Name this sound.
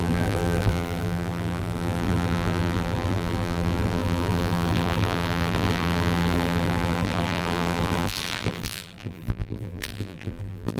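gunfire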